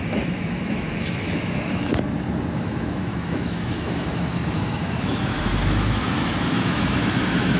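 NSW TrainLink Xplorer diesel multiple unit moving past, its diesel engine running steadily under a rumble of wheels, with a single sharp click about two seconds in.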